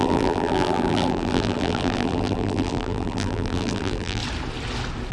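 Motorized fishing kayak under way at speed: the motor gives a steady whine while water rushes and splashes along the hull, with wind on the microphone.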